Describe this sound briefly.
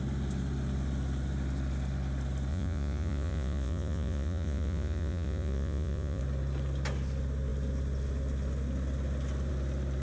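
Heavy truck diesel engine running steadily, a low even drone with no change in speed.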